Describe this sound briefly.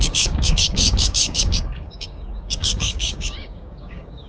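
Small garden songbirds calling.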